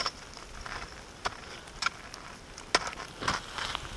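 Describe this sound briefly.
Boots crunching into firm, frozen snow, irregular steps climbing a steep slope.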